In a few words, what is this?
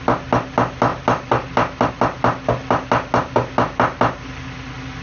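flower pot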